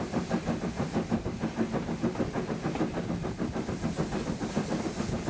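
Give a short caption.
Steam locomotive 51456 running with its train, heard from a coach just behind it: a steady hiss over the running of the wheels on the rails.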